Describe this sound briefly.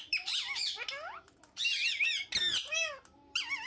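Indian ringneck parakeet squawking and chattering.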